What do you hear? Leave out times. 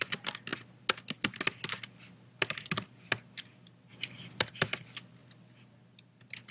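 Typing on a computer keyboard.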